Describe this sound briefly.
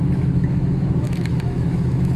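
An off-road 4x4's engine running steadily at low revs.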